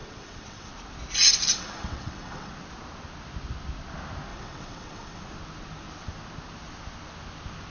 Sound effects > Objects / House appliances
Serving Champagne on Glass 1
Serving a full bottle of champagne in a glass. Can clearly make out the initial "gloob gloob" and afterwards the "fizz" of the bubbles.
Fizz, Serving